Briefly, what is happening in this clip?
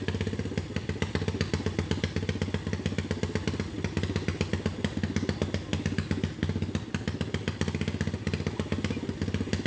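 Garden pulling tractor's small engine running loudly and steadily, a rapid even stream of firing pulses with no clear rise or fall in speed.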